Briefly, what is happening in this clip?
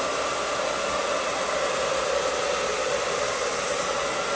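Handheld hair dryer running continuously, a steady rush of blown air with a constant hum.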